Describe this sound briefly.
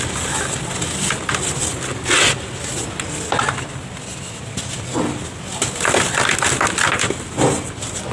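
Dry, dusty cement balls crushed and crumbled by hand, giving irregular gritty crunches and crackles with soft rustling of powder pouring off the fingers.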